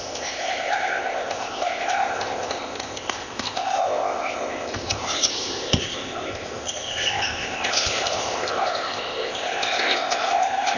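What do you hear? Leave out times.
Basketball game on a hardwood court: the ball bouncing as it is dribbled and many short sneaker squeaks, over a steady murmur of crowd voices.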